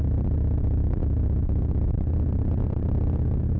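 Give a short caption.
Kawasaki Vulcan 1600 Nomad's V-twin engine running steadily.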